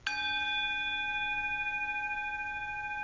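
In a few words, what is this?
singing bowl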